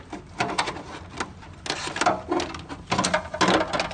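Nissan GT-R R35 factory plastic fuel pump basket and its corrugated wiring loom rustling, scraping and knocking as the basket is lowered by hand into the cut-open sheet-metal fuel tank, a run of irregular handling noises.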